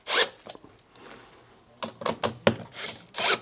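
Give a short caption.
A hand tool rasping in repeated strokes: one long stroke.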